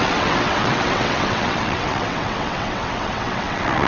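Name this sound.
sea waves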